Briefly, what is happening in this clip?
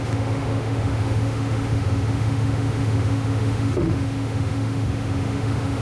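Steady machine hum with a low drone.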